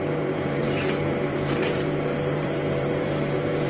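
A steel spoon scraping and scooping soft bael fruit pulp out of its hard shell, a few faint scrapes over a steady low hum.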